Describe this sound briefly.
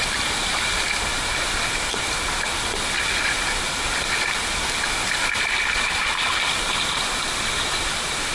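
Pond water sloshing and lapping as dogs wade through the shallows, with scattered small splashes and drips over a steady outdoor hiss.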